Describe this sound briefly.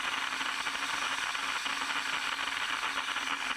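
Dry ice blasting gun running with a loud, steady hiss of compressed air and dry ice pellets, stripping a decal.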